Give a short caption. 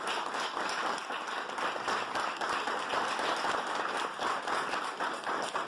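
Audience applauding.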